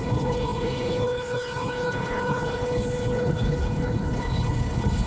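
Outdoor tornado warning siren holding a steady tone, heard over the rumble of rain, wind and road noise around a moving vehicle.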